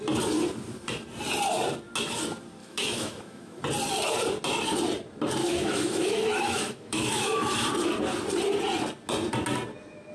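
Metal spatula scraping and stirring thick chili sauce around a steel wok in a series of irregular strokes, stopping about nine and a half seconds in.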